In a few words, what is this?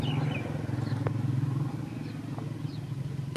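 engine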